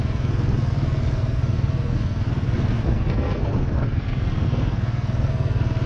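Motorbike engine running steadily while riding along at a constant speed, a continuous low drone.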